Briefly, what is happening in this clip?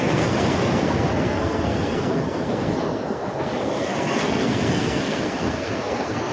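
Steady rushing of small waves washing against the shore of a river mouth, with wind buffeting the microphone.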